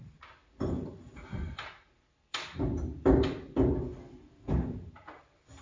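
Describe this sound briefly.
Wooden 2x4 boards knocking, thunking and scraping as they are shifted and set into place under a fibreglass truck camper shell.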